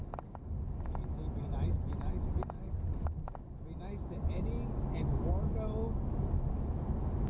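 Steady low road and engine rumble heard inside a vehicle cabin at highway speed, with a few scattered clicks in the first half.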